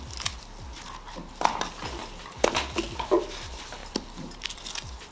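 Irregular light taps, clicks and paper crinkling of handwork: thin glued colour paper being pressed over the open end of a cardboard firework tube to seal it.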